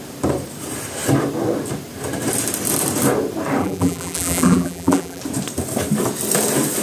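Cardboard box being opened by hand: packing tape peeled back and the flaps pulled apart, a run of irregular scrapes, rustles and small knocks, with one sharper knock about four seconds in.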